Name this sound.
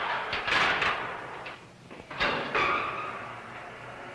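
elevator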